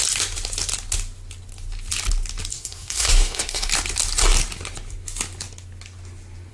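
Foil trading card pack wrapper being torn open and crinkled by hand, in several crackly bursts, the loudest about three and a half and four and a half seconds in with dull handling thumps, then quieter rustling near the end.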